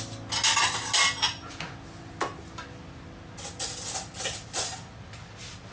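Plates and cutlery clinking and clattering on a table as a plate is set down: a few knocks in the first second and a half, then another cluster about four seconds in.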